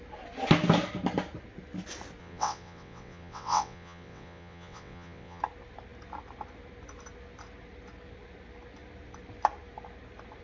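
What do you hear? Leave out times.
A drive belt being worked by hand onto an OMB torque converter's driver pulley on a Baja DB30S minibike.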